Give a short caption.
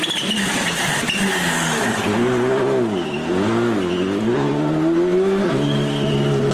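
Rally car engine working hard through a corner.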